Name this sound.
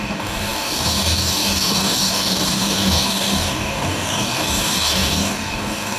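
wood lathe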